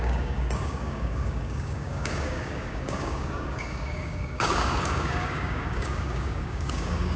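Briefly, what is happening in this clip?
Badminton rally.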